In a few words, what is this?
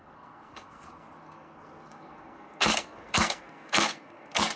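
bursts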